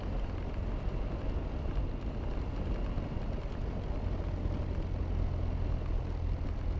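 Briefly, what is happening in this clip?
BMW R1200GS boxer-twin engine running steadily while riding over a gravel road, with a heavy low rumble that never lets up.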